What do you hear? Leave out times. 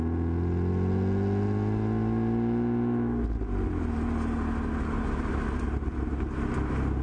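Mitsubishi Eclipse exhaust while driving.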